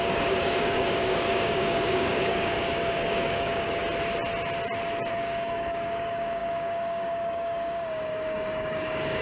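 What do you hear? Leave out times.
Electric ducted fan of a small RC jet running with a steady, loud whine, heard from a camera mounted on the airframe in flight, with air rushing over the microphone and swelling and fading several times.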